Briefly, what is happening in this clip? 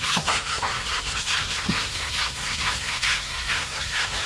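Rhythmic scrubbing of an elephant's hide during its bath: a rough scrubber is rubbed back and forth in steady, repeated strokes.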